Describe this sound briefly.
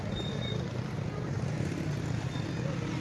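Steady rumble of street traffic, cars and motorcycles running on a busy road.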